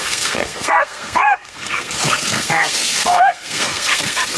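Hunting dogs giving several short yelps and whines while holding a caught boar, over a steady rustle of scuffling in grass.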